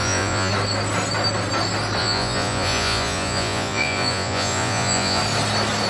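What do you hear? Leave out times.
Small crawler bulldozer working: its diesel engine runs steadily under load while the steel tracks squeal and clank over crushed rock fill.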